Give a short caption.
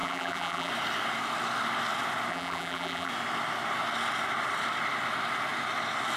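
CLAAS self-propelled forage harvester chopping maize under load, with its engine, cutter head and blower running as a loud, steady mechanical drone with a high whine. The chopped crop is blown out through the spout into a trailer.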